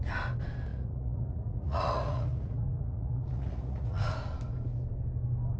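A woman breathing heavily in panic: three loud, ragged breaths a second or so apart, the second the loudest, over a steady low hum.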